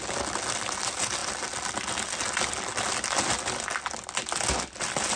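Thin clear plastic bag crinkling as it is handled and pulled at to get a toy car out, with scattered sharper crackles.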